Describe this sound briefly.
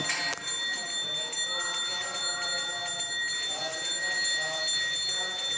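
Temple bells ringing continuously, with voices chanting underneath.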